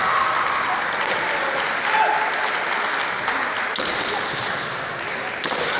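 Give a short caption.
Kendo fighters' drawn-out kiai shouts, with sharp cracks of bamboo shinai and stamping feet on a wooden floor.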